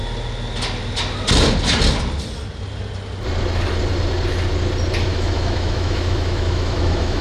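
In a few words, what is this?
dump truck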